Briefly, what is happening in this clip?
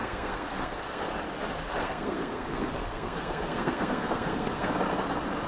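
Steady wind rumbling and hissing on the microphone outdoors.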